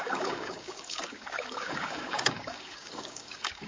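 Kayak paddle dipping into calm water, with small irregular splashes and water trickling off the blade, and one sharper tick about two and a half seconds in.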